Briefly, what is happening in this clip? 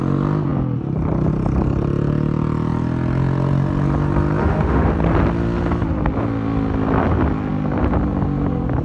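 Motorcycle with a modified exhaust silencer running while being ridden. Its engine note rises and falls again and again as the throttle is opened and eased.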